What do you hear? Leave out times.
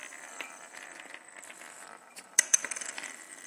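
Small spinning tops spinning on a plywood desktop, rattling, scraping and clicking as they skitter and knock into one another.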